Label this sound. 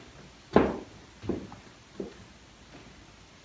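knocks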